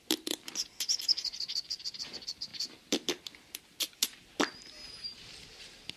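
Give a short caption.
Three-week-old borzoi puppies stirring in a whelping box: sharp clicks and rustles.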